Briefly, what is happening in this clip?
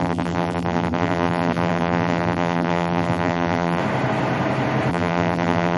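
Steady drone of a semi-truck's diesel engine and tyre noise heard from inside the cab while cruising at town speed, with a few faint steady tones running through it.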